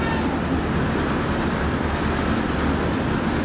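Cab interior of a Scania R580 truck creeping in a traffic jam in the rain: the V8 diesel runs with a steady low drone under an even wash of rain and road noise.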